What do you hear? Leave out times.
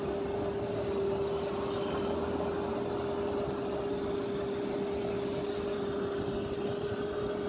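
Electric motorbike running on Makita power-tool batteries, riding at a steady speed: its motor gives a steady whine that holds one pitch, over continuous wind and road rumble.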